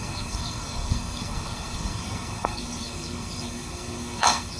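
DeMarini softball bat striking a pitched softball once, a single sharp hit near the end, over faint bird chirps.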